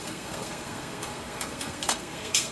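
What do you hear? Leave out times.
Steady frying and sizzling from a large oyster-omelette griddle, mixed with a plate conveyor running and a few sharp metal clinks.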